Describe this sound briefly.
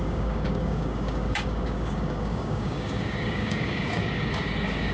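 The inside of a Hokuriku Shinkansen train as it slows into a station.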